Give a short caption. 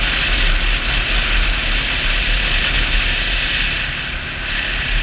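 Wind rushing over the microphone of a moving Suzuki DR650, with the bike's single-cylinder engine running underneath.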